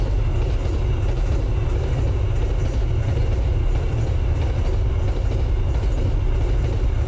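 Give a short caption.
Container freight train passing close by over a level crossing. The wagons' wheels clatter on the rails over a loud, steady rumble.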